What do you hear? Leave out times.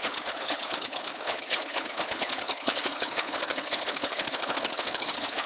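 12.5 hp Craftsman engine on a Murray riding mower running steadily while the mower is driven, its exhaust a fast, even chatter of firing pulses.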